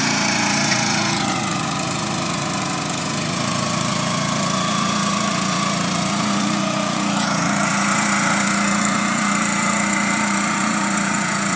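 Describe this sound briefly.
Small engine of a shed mule running steadily while it pushes a shed across grass.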